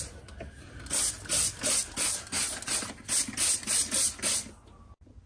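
Hand spray bottle squirting water in quick repeated pumps, about three squirts a second, onto the iced-up freezer fan housing to melt the ice. It stops about four and a half seconds in.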